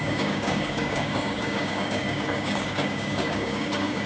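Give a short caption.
Miele front-loading washing machine turning its drum in the wash cycle: the motor runs with a steady whine while wet laundry sloshes and knocks in the drum.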